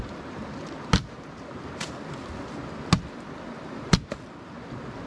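Firewood being split with chopping blows into wood: five sharp strikes about a second apart, the third lighter.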